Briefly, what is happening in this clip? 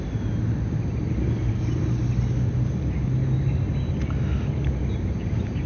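Steady low outdoor rumble.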